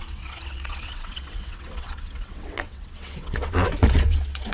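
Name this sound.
pouring liquid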